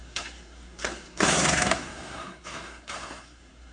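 A Snap-on cordless impact wrench hammers for about half a second, about one and a half seconds in, to break loose a 14 mm engine mount bolt. Two shorter bursts from the tool follow.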